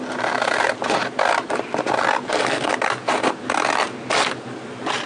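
Scissors cutting through stacked sheets of paper in a quick run of short, crisp snips. The snips stop about a second before the end, with one faint snip after.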